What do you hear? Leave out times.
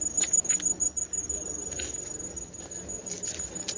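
An insect trilling steadily at a high pitch, with irregular sharp clicks throughout.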